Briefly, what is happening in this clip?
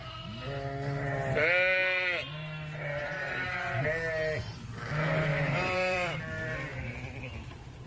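A flock of sheep, ewes and lambs, bleating, with many calls overlapping in a constant chorus throughout.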